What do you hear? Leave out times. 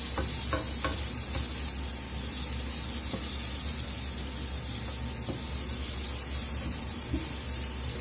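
Sliced courgettes and onions sizzling steadily as they fry in a non-stick frying pan.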